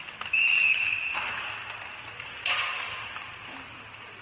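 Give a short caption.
Ice hockey rink sounds: sticks and pucks clacking on the ice, echoing in a large arena.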